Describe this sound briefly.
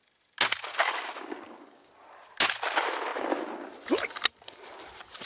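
Gunshots.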